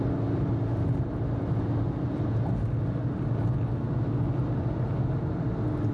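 Volkswagen Golf V 1.6 FSI's four-cylinder petrol engine droning steadily at about 3,200 rpm at high speed, around 160 km/h, heard inside the cabin over a steady rush of wind and road noise.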